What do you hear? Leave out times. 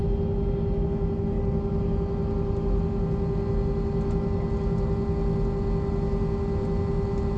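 Jet airliner's engines running steadily: a constant rumble with a strong, unchanging hum.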